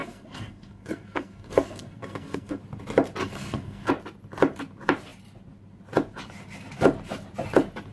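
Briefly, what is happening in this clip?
Kitchen knife slicing garlic on a cutting board.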